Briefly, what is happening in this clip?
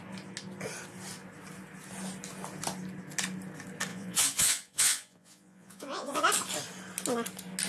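Crank bolt and spacer being fitted by hand onto an engine's crankshaft sprocket.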